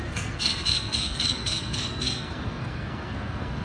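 Street traffic noise with a steady low rumble. About half a second in comes a run of about seven quick, high-pitched chirps, evenly spaced, lasting nearly two seconds.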